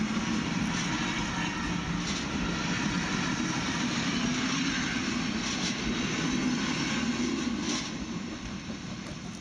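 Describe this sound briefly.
Passenger coaches of a steam-hauled train rolling past close by with a heavy rumble.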